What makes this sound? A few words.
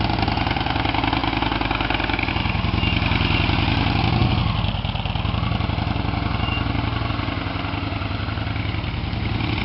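motorcycle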